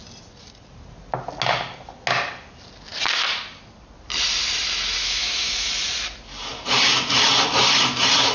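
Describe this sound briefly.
Einhell bench grinder's belt-sander arm running with a steel knife blade held against the belt.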